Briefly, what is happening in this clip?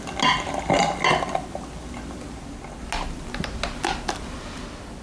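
Knocks and clinks of a utensil and glass mixing bowls while whipped cream is portioned onto a kitchen scale.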